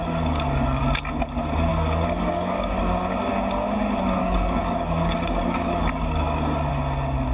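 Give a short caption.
Rally car engine heard from inside the stripped cabin, running hard under load on a special stage, its pitch rising and falling repeatedly through the corners and gear changes.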